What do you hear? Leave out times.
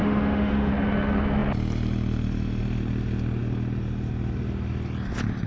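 Rescue helicopter circling overhead: a steady engine and rotor drone with a regular low beat, shifting slowly in pitch as it moves.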